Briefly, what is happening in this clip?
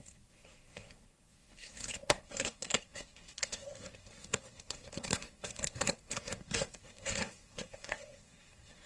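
Paper and craft pieces handled by hand on a journal page: irregular crinkling, rustling and small taps.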